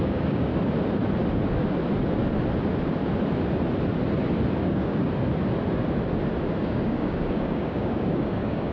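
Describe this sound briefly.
Steady wind rushing over the microphone on an open beach, a constant even roar with no breaks.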